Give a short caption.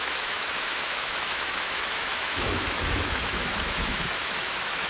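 Heavy rain falling steadily.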